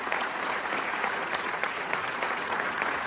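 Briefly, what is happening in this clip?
Audience applauding steadily, many hands clapping at once, building slightly as it goes on.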